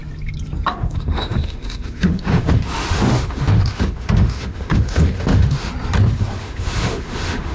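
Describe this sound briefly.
3/8-inch ratchet clicking in short back-and-forth strokes, driving a cap wrench that tightens a plastic oil filter housing cap down to snug. The clicks come in irregular clusters.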